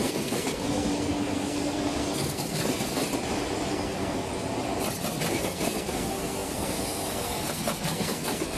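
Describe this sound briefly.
Automatic corrugated-cardboard partition assembly machine running: a steady fast clatter of metal feeders and cardboard strips.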